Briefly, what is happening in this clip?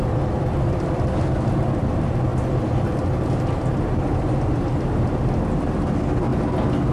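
Steady low drone inside a large car ferry under way, the hum of the ship's machinery, with a few scattered clicks and knocks on top.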